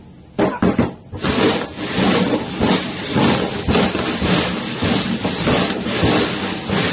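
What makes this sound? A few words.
plastic cups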